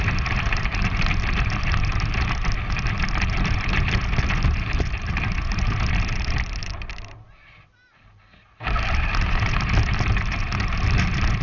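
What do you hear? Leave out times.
Battery-powered RC 4x4 truck driving, its electric motor and gears whining steadily with rumbling tyre noise, heard from on board the truck.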